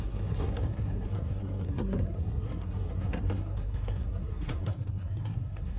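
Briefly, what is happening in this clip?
New Holland 68 small square baler running behind a Renault 651-2 tractor: a steady low drone of the tractor engine and baler drive, broken by frequent sharp clacks from the baler's moving parts as hay is pressed into a bale.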